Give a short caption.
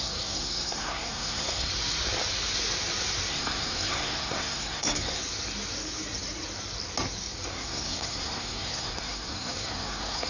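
Puris deep-frying in hot oil in an iron kadai: a steady sizzle, broken by several sharp clicks.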